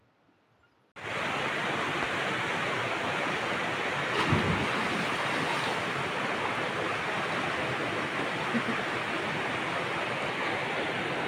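After a second of silence, the steady rush of river water, with one brief louder splash about four seconds in.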